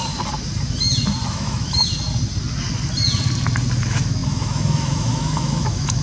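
Outdoor ambience: a low steady hum under four short high calls about a second apart, each falling in pitch, in the first half, with a few light clicks later on.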